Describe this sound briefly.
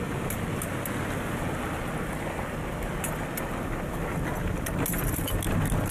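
A vehicle's engine running as it drives a rough dirt road, heard from inside, with tyre noise and short rattles and knocks over the bumps.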